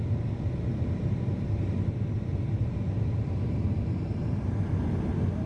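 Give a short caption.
Steady cabin noise inside a Boeing 767-400 on approach with flaps extended: a loud, low rumble of the engines and air rushing past the airframe.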